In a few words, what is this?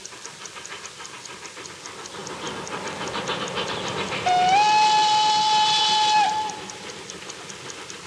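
steam train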